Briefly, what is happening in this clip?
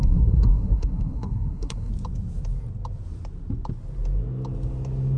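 Cabin sound of a Škoda Karoq 2.0 TDI four-cylinder diesel SUV being driven: steady low rumble of engine and road.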